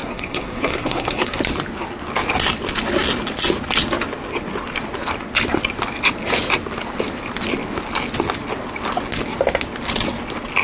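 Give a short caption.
Close-up crunching and chewing of crispy deep-fried food (chicharon bulaklak, bagnet and shrimp), with sharp, irregular crunches that bunch into clusters of bites.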